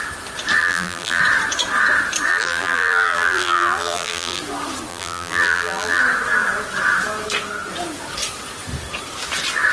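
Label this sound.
crow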